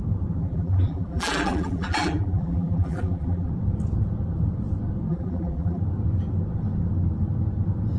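A skillet with a spatula in it set down on an electric coil burner: two sharp metal knocks about one and a half seconds in, over a steady low hum.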